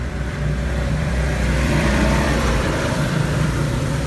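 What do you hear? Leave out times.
Road traffic: a vehicle engine running steadily.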